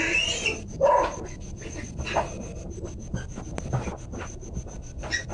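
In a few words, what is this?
piglet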